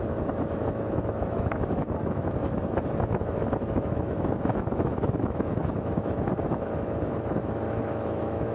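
Bayliner speedboat's engine running steadily at speed, with rushing water, frequent small knocks as the hull meets the waves, and wind buffeting the microphone.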